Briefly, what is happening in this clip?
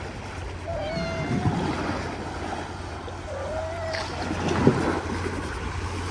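Cat meowing.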